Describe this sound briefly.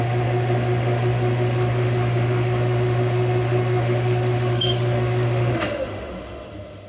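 Metal lathe running with a steady motor-and-gear hum.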